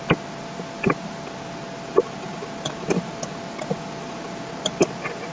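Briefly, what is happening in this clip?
Irregular computer mouse clicks, some single and some in quick pairs or clusters, over a faint steady hum.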